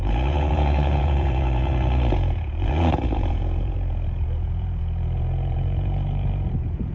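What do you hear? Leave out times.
2021 Audi S4's turbocharged V6 through its quad-tip exhaust set to sport mode.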